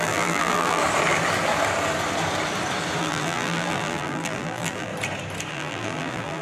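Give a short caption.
Model railway locomotive, a class 66 diesel model, hauling a train of coal-loaded wagons around the track: a steady whirring, rattling run of motor and wheels on rail.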